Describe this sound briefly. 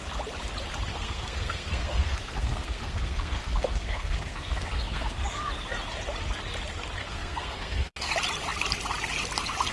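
Outdoor ambient noise from a series of short takes, changing abruptly several times.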